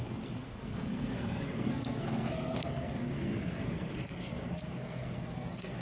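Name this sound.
scissors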